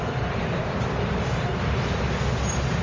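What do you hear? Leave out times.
Double-decker tour bus's diesel engine running as it pulls past at close range, over steady city traffic noise.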